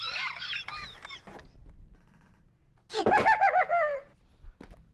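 High-pitched cackling laughter, then a louder run of rapid falsetto cackles about three seconds in, falling slightly in pitch.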